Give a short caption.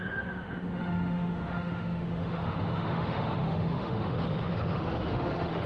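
Twin-engine Airbus A330-202 jet airliner on final approach, its engines whining as it passes. The noise swells.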